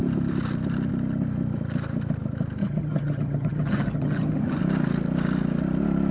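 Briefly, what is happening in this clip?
Yamaha RX100's two-stroke single-cylinder engine running on a rough dirt track, its pitch rising and falling with the throttle, with many short clattering knocks from the bike going over stones and ruts.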